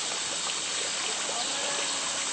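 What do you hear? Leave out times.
Steady rush of running water pouring from an outlet in the rock of a polar bear enclosure, with faint voices in the background.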